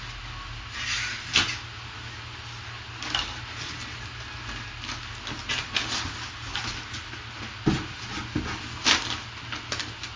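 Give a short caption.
Cardboard scraping and rustling as a flat cardboard-wrapped package is slid up out of a large shipping box, with a few sharper scuffs.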